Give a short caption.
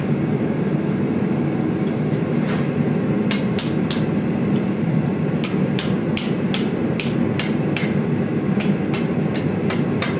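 A forge burner running with a steady rushing roar.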